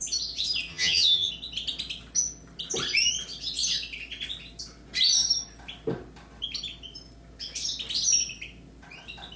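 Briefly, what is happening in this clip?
Caged goldfinches and Raza Española canaries singing together in fast, twittering phrases broken by short pauses.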